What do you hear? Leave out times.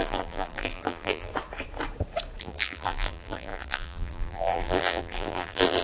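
Chewing and biting into a folded flatbread stuffed with cabbage and mushrooms: rapid, crackly wet mouth sounds that come thick and fast.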